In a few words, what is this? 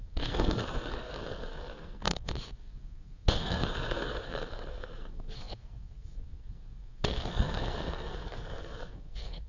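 sand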